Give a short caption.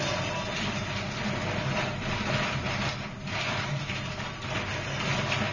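Steady machine hum with a loud, even hiss over it, running without break.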